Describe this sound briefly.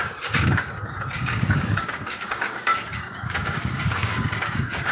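Bicycle being ridden along a lane: frequent small clicks and rattles from the bike.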